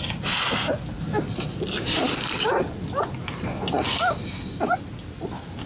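Kangal puppies squeaking and whimpering in short, thin cries, more often in the second half, as they jostle at their mother to nurse, with a soft rustle about half a second in.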